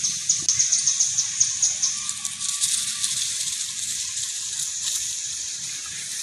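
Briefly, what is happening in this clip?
Background wildlife chirping.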